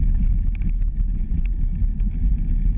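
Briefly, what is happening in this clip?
Bicycle ridden fast over a bumpy dirt trail: a loud steady rumble of wind on the microphone, with frequent short rattles and clicks from the bike and tyres jolting over the ground.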